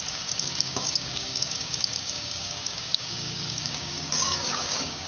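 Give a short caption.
Pieces of rice-flour dough deep-frying in hot oil in a metal wok: a steady sizzle.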